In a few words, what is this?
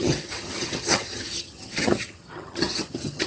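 handling noise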